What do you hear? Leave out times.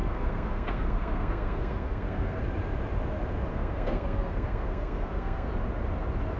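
Steady low rumble of harbour background noise.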